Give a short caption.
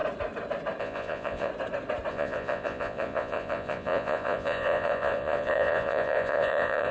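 G-scale model steam locomotive (a streamlined double Hudson Garratt) running with its freight train on garden-railway track. It makes a steady hum with a rapid, even pulsing beat that grows louder as it approaches.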